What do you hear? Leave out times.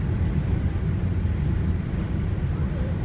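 Airliner cabin noise on the landing rollout: a steady low rumble of the engines and the wheels on the runway.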